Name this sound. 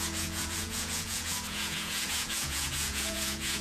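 cloth rubbing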